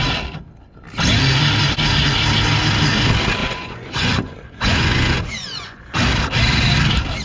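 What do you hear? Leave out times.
Gen8 RC rock crawler's electric motor and geared drivetrain whining and grinding close to the mic, which rides on the truck. It starts and stops repeatedly, with short pauses between bursts of driving.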